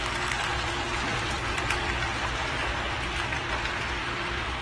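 Model train double-stack container cars rolling past on the layout track: a steady whirring hiss with scattered light clicks.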